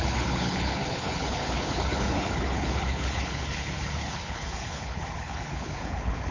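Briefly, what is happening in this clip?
Heavy emergency-vehicle traffic on the street.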